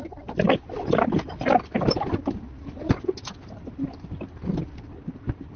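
Thick potato, leek and cucumber soup simmering in a pot, its surface popping and blurping in quick, irregular little bursts. The pops are busiest in the first couple of seconds and then thin out.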